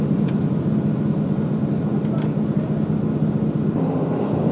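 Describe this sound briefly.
Kiha 183 series diesel railcar heard from inside the passenger cabin.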